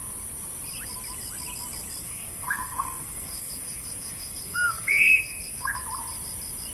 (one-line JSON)
{"title": "Hualong Ln., 埔里鎮桃米里 - Bird calls", "date": "2016-05-04 08:07:00", "description": "Bird sounds, Dogs barking\nZoom H2n MS+XY", "latitude": "23.93", "longitude": "120.90", "timezone": "Asia/Taipei"}